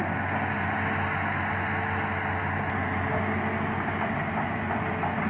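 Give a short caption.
Hitachi Zaxis 200 excavator's diesel engine running steadily while the machine swings and works its arm.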